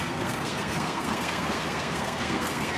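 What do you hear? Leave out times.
Tram car running along street track, heard from inside the passenger cabin: a steady rumble of wheels on the rails, with faint clicks.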